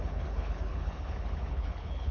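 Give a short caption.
Freight train backing slowly through a grade crossing: a steady rumble of the cars' wheels rolling on the rails.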